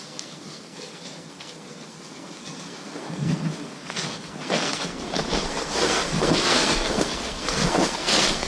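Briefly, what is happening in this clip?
Footsteps crunching through dry leaf litter and brushing through woodland undergrowth.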